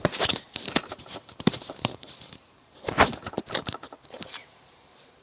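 Handling noise from the recording phone: a run of knocks, taps and cloth rustling against the microphone as it is moved and set in place, stopping about two-thirds of the way through and leaving faint room tone.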